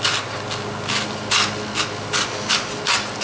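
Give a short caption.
Stainless steel vegetable corer twisted down into a raw tomato.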